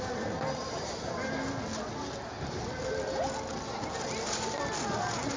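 Indistinct background chatter of several people talking outdoors, with a sharp click about four and a half seconds in.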